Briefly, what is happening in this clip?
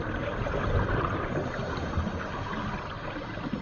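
Muffled underwater noise picked up through a camera's underwater housing: a steady watery hiss and rumble.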